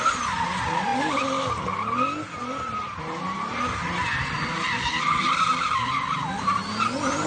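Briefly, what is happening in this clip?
Turbocharged BMW E36 sedan.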